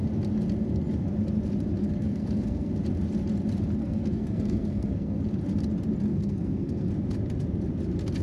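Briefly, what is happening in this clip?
Airbus A320-family jet airliner's engines at takeoff thrust, heard from inside the cabin: a loud, steady rumble through the takeoff roll and liftoff.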